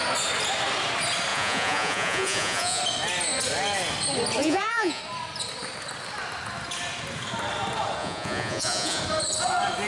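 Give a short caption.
Basketball being dribbled on a hardwood gym floor, with several short squeaks of sneakers on the court and voices of players and spectators, all echoing in a large hall.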